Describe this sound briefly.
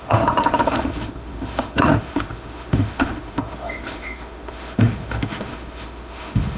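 Scattered knocks and clatters as potato chunks are handled on a wooden cutting board.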